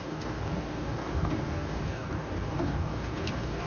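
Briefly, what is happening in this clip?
Boat engine running steadily, a low even hum, with a few faint clicks of fishing gear being handled on deck.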